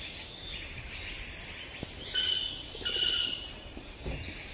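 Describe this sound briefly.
Rural outdoor ambience: a steady high insect trill with birds chirping throughout.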